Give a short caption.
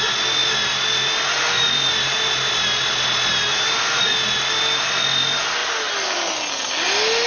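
Electric drill with a wheel attachment running at speed and grinding against an iron kettle: a steady motor whine over a rasping hiss of metal being scoured.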